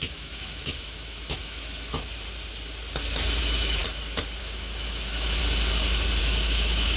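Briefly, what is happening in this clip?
Hand hammer striking red-hot steel on a small anvil as a pliers blank is forged: a few separate blows early.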